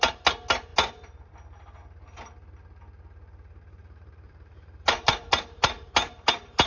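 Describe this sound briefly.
Hydraulic post driver of a tractor-mounted crash-barrier machine hammering a steel guardrail post into the ground.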